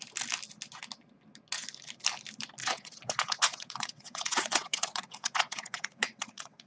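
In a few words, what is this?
foil wrapper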